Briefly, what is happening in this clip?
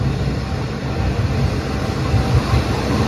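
Sugarcane train of loaded cane bins rolling past on a narrow-gauge cane tramway: a steady rumble and clatter of wagon wheels on rail.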